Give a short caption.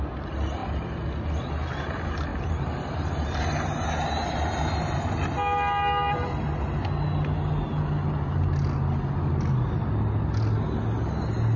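RC trophy truck driving, its motor whining up and down over a steady low rumble.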